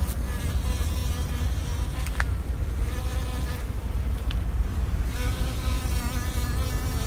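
Bees buzzing as they fly among flowers, a wavering drone that rises and falls in pitch and grows stronger in the second half, over a low rumble. A brief sharp high click about two and a half seconds in.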